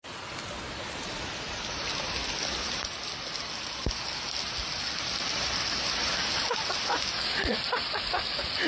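A steady rushing noise, growing slowly louder, with a few sharp clicks. In the last few seconds comes a string of short voice-like calls, each falling in pitch.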